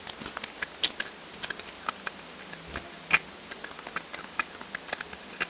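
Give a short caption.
Domestic cat chewing raw meat and bone from a bowl: faint, irregular wet clicks and crunches of the teeth.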